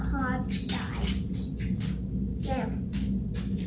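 A child biting and chewing corn on the cob: short, irregular crunching clicks as kernels are bitten off, with a brief voice fragment in the first half second.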